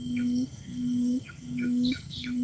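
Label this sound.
quail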